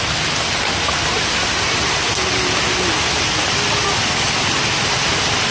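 Small fish sizzling as they fry in oil in a wok, a steady hiss with a few sharp clicks.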